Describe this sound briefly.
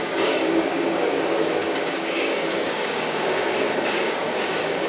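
1999 Kirby G5 upright vacuum cleaner running, pushed over carpet and a shag rug, with a steady motor hum.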